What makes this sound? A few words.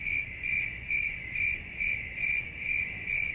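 cricket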